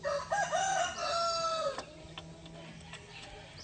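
A rooster crowing once: a stepped call that ends in one long held note, about two seconds in all.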